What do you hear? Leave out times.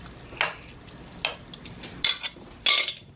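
Kitchen clatter: about six sharp clicks and knocks of utensils and dishes.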